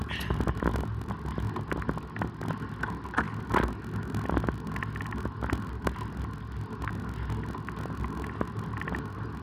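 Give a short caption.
Road bicycle in motion.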